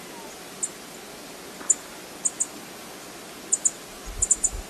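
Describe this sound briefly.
Steady rush of flowing river water.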